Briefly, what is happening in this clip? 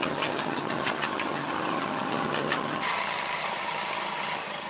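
Kubota utility vehicle's engine running as it drives through a soybean field.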